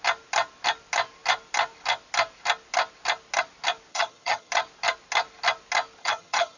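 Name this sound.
clock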